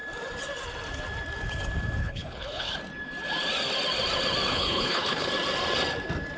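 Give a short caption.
Traxxas TRX-4 Sport RC crawler's electric motor and gearbox whining as it climbs rock, with a steady high whine and the pitch rising as the throttle is applied.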